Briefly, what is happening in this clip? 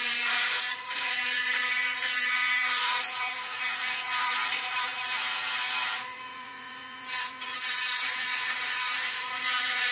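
Cordless rotary tool running at high speed with a steady whine, grinding into the steel of the front frame to notch it out.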